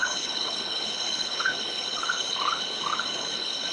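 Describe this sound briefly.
Orange-bellied tree frogs (Zhangixalus aurantiventris) calling at a distance.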